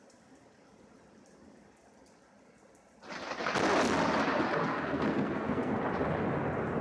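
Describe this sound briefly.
Thunder from close lightning over steady rain.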